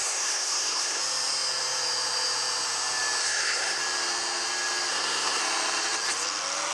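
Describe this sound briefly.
Angle grinder cutting through the old lower control arm bolt, its whine sagging slightly in pitch under load.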